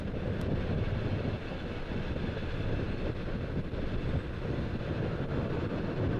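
Low, steady rumble of a Boeing 787-8 Dreamliner's jet engines at taxi power, mixed with wind buffeting the microphone.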